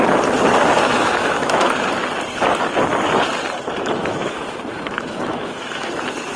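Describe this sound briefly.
Mountain bike descending a dirt and gravel forest trail.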